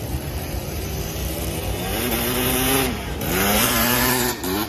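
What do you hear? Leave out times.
Engines of off-road sand cars and UTVs.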